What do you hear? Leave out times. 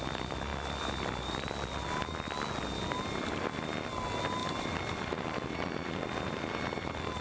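Hexacopter's electric motors and propellers whining, picked up by the camera mounted on the craft, over a steady rushing noise. The pitch of the whine wanders up and down as the motors speed up and slow.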